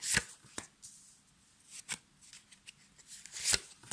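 Tarot cards being dealt out and laid down on a cloth: a few short, sharp card slaps and snaps, the loudest about a third of a second in and another near the end, with quieter ones between.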